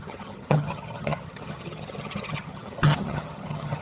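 Handling noise from hands working at the centre of a loudspeaker's paper cone: a few separate soft knocks, the loudest a little under a second in and about three seconds in, over a faint steady hiss.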